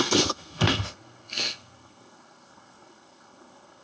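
A person falling into a leafy bush: a brief crash and rustle of leaves and branches with a sharp thud about a second in, then near silence.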